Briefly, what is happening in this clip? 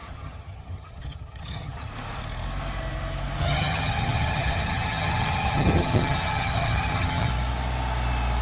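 Kubota tractor's diesel engine working under load as it pushes dirt with its front blade, with a higher whine riding on the engine note.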